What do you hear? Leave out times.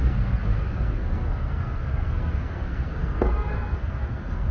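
City street traffic: a steady rumble of cars passing on the avenue.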